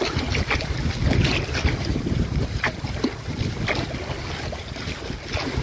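Choppy lake water lapping and splashing in small waves, with irregular sharper splashes. Wind rumbles on the microphone underneath.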